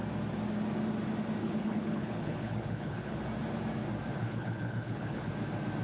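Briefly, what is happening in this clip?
A Land Rover Defender 90's 4.0-litre Rover V8 starts up and settles into a steady idle.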